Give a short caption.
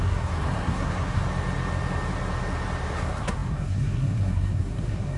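GM crate 350 V8 idling steadily, heard from inside the cab.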